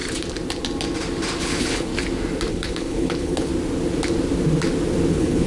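Light, irregular tapping clicks, about a dozen, from gloved fingertips keying numbers into a smartphone calculator, over a steady low hum.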